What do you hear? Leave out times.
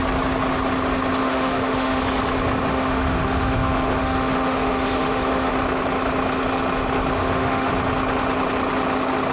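Diesel engine of a 6x6 MAN trial truck running steadily as the truck crawls slowly over rough ground, a constant low drone.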